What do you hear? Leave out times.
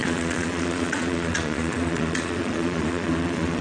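Soy-sauce braising liquid simmering and sizzling in a steel wok around a fish head, over a steady low hum.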